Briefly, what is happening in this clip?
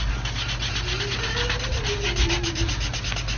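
Felt-tip markers scribbling on paper, faint rapid back-and-forth coloring strokes.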